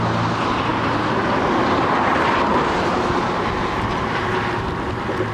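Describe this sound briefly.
Steam-hauled passenger train rolling past.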